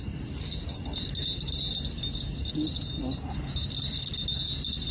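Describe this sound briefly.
Night insects, crickets, chirring in a high, pulsing shimmer that comes and goes in clusters.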